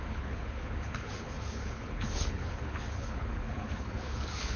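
A square sheet of origami paper rustling and sliding under hands as it is folded and creased. There are two louder swishes, about halfway and near the end, over a low steady hum.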